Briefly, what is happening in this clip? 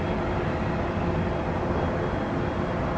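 Cessna 208B Grand Caravan's Pratt & Whitney Canada PT6 turboprop running at taxi power: a steady drone with a faint high whine over it.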